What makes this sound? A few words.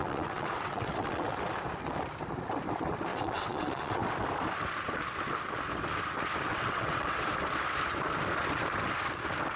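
wind noise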